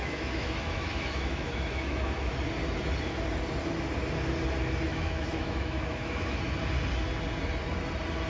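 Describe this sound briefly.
A long freight train of enclosed autorack cars rolling steadily past, with a continuous, unbroken rumble of steel wheels on the rails.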